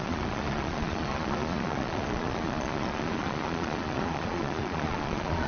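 Steady outdoor ambient noise, an even wash with no distinct events, with a couple of faint short chirps.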